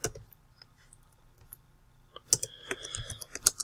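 Computer keyboard typing, faint: a single keystroke, a pause, then a quick run of keystrokes in the second half.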